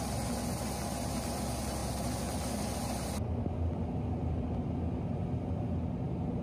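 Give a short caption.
Grain dryer and augers running at a farm grain-handling site.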